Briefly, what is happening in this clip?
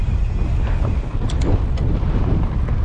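Wind rushing over the microphone of a mountain bike rolling along a rocky trail, with tyre noise and scattered short clicks and rattles from the bike.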